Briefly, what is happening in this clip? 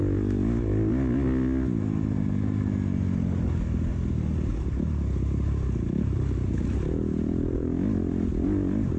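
Dirt bike engine revving up and down continuously as the rider works the throttle over a rough trail.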